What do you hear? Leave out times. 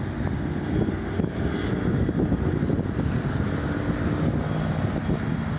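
A BNSF power move of many diesel-electric locomotives running light with no cars, passing with a steady low engine drone.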